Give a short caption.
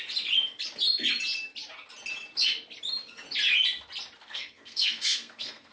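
A mixed flock of pet budgerigars and other small parrots chirping and squawking, with many short calls following one another: a very noisy bird room.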